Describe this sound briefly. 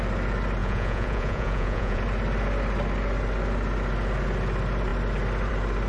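New Holland TC33 tractor's diesel engine running steadily as the tractor drives along, heard from inside the cab.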